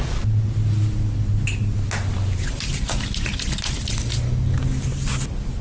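A rapid string of sharp cracks, about a dozen over some three seconds starting about one and a half seconds in: the thoracic spine's joints popping under the chiropractor's hand pressure during an adjustment.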